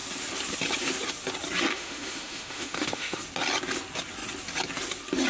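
Garlic, shallot, galangal, cinnamon and star anise sizzling in a bubbling dark sauce in a steel pot. A metal ladle stirs them, scraping and clinking against the pot several times.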